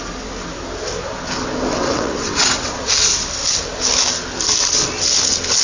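Footsteps crunching on dry straw-covered ground, about two steps a second, starting a little before halfway and louder toward the end, over a faint steady hum.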